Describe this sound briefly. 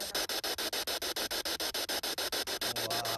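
Spirit box (ghost box) sweeping through radio stations.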